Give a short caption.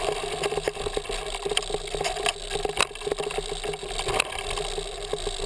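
Mountain bike rattling and clattering as its tyres roll over bare rock and loose stones, with many sharp knocks.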